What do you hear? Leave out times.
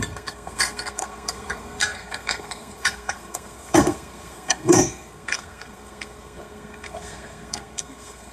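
Handling noises from fitting a bolt and knob through telescoping basketball pole sections.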